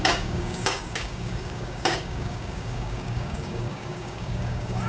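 Sliced onion and garlic sizzling in oil in a metal wok, with a slotted metal spatula scraping and clacking against the pan four times in the first two seconds, then a steady low sizzle.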